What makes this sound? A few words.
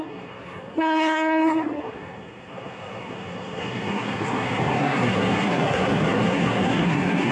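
freight train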